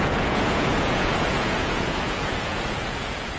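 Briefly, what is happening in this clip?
Sea waves breaking and washing back.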